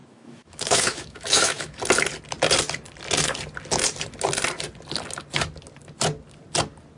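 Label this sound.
slime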